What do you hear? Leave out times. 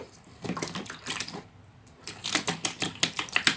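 A ferret pawing and digging at shallow water in a plastic tub, splashing in irregular bursts with brief pauses between.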